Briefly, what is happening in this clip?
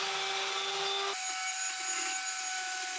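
Electric hand mixer running steadily with a motor whine, its beaters whisking eggs in a glass bowl for a sponge cake batter.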